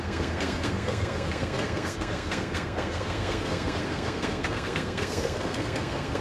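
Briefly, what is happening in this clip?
Double-stack intermodal freight train rolling steadily past on well cars: a continuous rumble of steel wheels on rail, with a run of clicks as the wheels pass over the rail joints.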